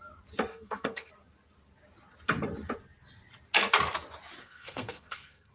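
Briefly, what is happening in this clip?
Cleaver cutting limes into wedges on a wooden chopping block: irregular sharp knocks of the blade striking the wood, in small groups.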